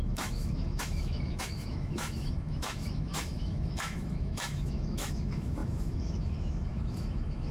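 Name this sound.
tapping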